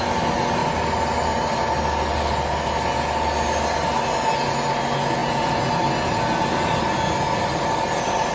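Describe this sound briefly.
ALTCK36A slant-bed CNC lathe running, its spindle turning a long steel shaft between chuck and tailstock centre: a steady machine whine made of several constant tones.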